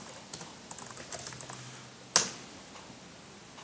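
Computer keyboard typing: a quick run of soft key clicks, then one louder click a little past halfway.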